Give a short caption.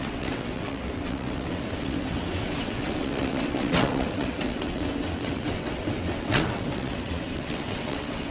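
Autorack freight cars rolling past.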